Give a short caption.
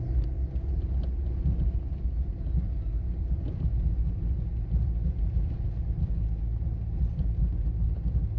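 Car driving along cobblestone streets.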